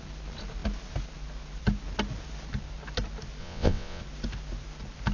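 Irregular light clicks and taps, about a dozen and loudest about one and a half and three and a half seconds in, from barn owls shifting on the wooden nest box, over a steady low hum.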